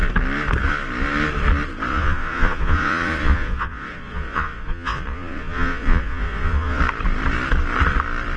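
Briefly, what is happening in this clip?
Enduro motorcycle engine being ridden hard, its revs rising and falling again and again as the rider works the throttle, over a heavy low rumble and frequent knocks from the bike bouncing over rough ground.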